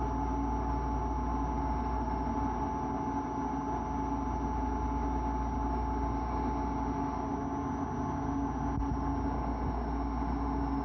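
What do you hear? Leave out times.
Steady electrical hum with a faint high whine above it, broken by three sharp clicks.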